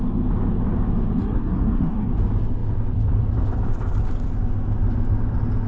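Moving bus heard from inside the cabin: a steady low engine and road rumble that holds at an even level.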